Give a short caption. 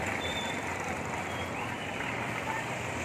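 Street ambience: a steady wash of traffic noise with no distinct events.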